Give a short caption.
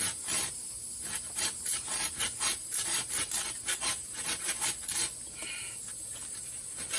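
Hand saw cutting through a thick, large-bore bamboo stalk.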